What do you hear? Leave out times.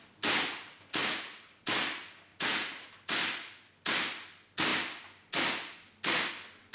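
KC-02 green-gas blowback airsoft carbine with a steel bolt fitted, firing semi-auto: four shots, a pause.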